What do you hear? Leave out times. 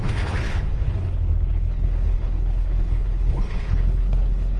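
Volvo B5LH Wright Gemini 3 hybrid double-decker bus heard from the upper deck while under way: a steady low drone of drivetrain and road noise.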